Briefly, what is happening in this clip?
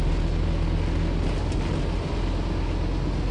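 Scania N230UD double-decker bus's five-cylinder diesel engine and drivetrain heard from inside on the upper deck as the bus drives, a steady low drone whose note rises and falls with the throttle.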